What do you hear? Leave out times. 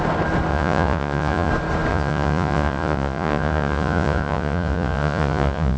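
Speedboat engine running steadily at cruising speed.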